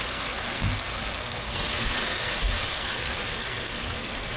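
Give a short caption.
Food frying in butter on a Blackstone 17-inch griddle.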